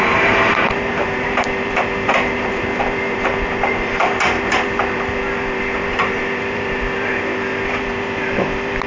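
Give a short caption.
Steady electrical hum, with scattered clicks and knocks as a PCI expansion card is handled and fitted into a motherboard slot.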